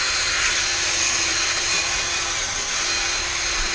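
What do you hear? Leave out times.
Cordless drill spinning a wire brush against a drill press's rusty chuck and spindle, scrubbing off the rust.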